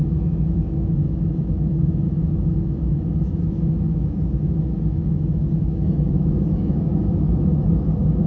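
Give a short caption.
Airbus A320 taxiing after landing, heard from inside the passenger cabin: a steady low rumble of the engines at taxi idle and the wheels, with a low hum.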